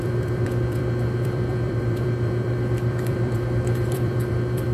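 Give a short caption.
A steady low hum throughout, with scattered faint clicks and crunches of a rat gnawing poison bait pellets.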